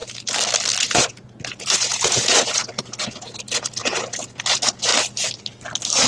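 Crinkling and rustling of a rolled diamond-painting canvas and its packaging being unwrapped and handled, in irregular bursts with a few sharp crackles.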